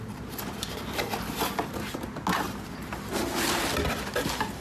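Cardboard shipping box being handled and its flaps opened: scattered taps, scrapes and rustles of cardboard, with a sharper knock about two and a half seconds in.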